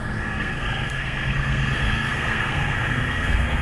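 Steady road and diesel engine noise inside a semi-truck's cab at highway speed.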